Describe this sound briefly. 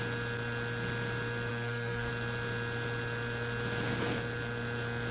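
Zeta Phantom flying wing's electric motor and propeller running steadily in cruise, picked up by the onboard camera as a steady multi-tone hum.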